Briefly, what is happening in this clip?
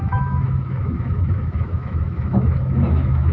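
An engine running with a steady low drone.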